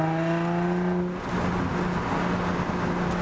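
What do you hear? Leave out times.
Infiniti G35 coupe's 3.5-litre VQ35 V6 pulling through the gears, heard from inside the cabin.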